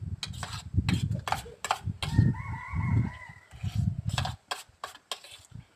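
A rooster crows once, for about a second, a little over two seconds in. Around it are repeated sharp clinks of a steel spoon against a steel bowl and close-up mouth sounds of eating puffed rice with curd.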